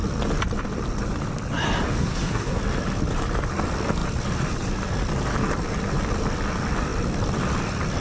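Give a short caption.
Mountain bike riding fast down dirt singletrack: wind buffeting the camera microphone and tyres on dirt make a steady rumble and hiss, with occasional small knocks and rattles from the bike.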